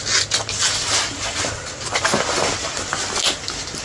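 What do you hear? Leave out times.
Scissors cutting into the fabric of a Wellensteyn Schneezauber jacket.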